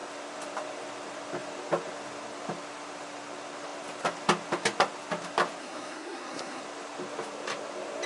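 Steady mechanical hum under scattered sharp clicks and knocks from clothes and objects being handled. A quick run of about six clicks comes about four to five and a half seconds in.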